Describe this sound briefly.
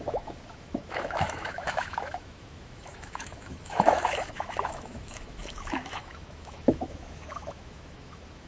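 A hooked walleye splashing and thrashing at the water's surface beside a boat in several separate bursts.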